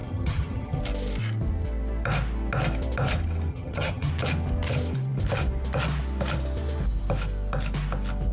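Chef's knife slicing scallions on a wooden cutting board. The chops come as a run of sharp knocks, faint at first, then about two a second from roughly two seconds in, the first few the loudest.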